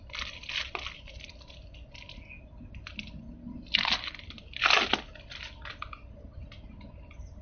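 Thin plastic shrink wrap crinkling and tearing as it is peeled off a deck of cards. It comes in short crackly bursts, the loudest two about four and five seconds in.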